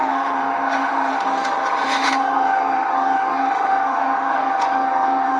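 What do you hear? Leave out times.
Twin-shaft shredder running with a steady motor and gear hum, its cutter discs chewing through plastic packets, with a few short crackles as the packaging tears.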